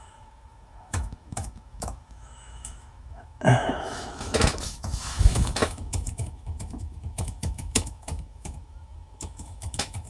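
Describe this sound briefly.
Typing on a computer keyboard.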